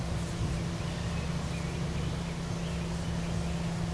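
A steady, unchanging low mechanical rumble with a constant hum.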